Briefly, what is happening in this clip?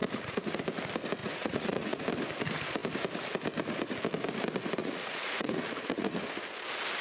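A 42-shot, 1,000-gram Z-pattern fireworks cake firing.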